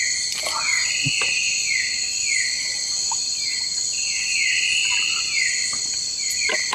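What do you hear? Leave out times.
Night-time tropical forest insect chorus: a steady high drone of crickets and other insects.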